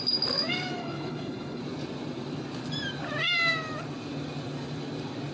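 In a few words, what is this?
cat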